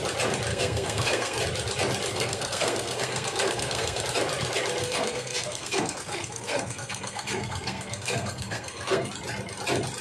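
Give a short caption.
Black Sandeep domestic sewing machine stitching steadily: a fast, even clatter of needle strokes as fabric is fed through.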